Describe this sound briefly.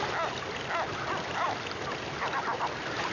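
Gulls calling with many short, arched cries over the rush of a shallow river.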